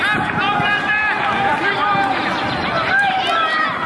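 Many high-pitched children's voices shouting and calling over one another without a break, as young players shout on a football pitch during a match.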